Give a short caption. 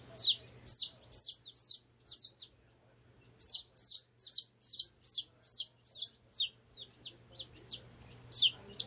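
Baby chicks peeping loudly and insistently.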